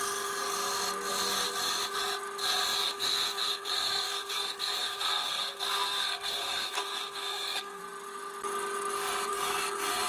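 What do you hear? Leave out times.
Electric wood lathe running with a steady tone while a gouge cuts into the spinning wooden bowl blank, a continuous rough hiss and scrape as shavings peel off.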